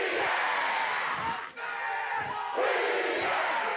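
A large group performing a haka, many male voices shouting together. The shouting comes in two loud stretches, with a brief break just under two seconds in.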